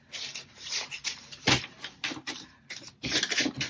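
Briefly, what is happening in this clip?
Paper bills and cash envelopes being handled: irregular short rustles, slides and light taps.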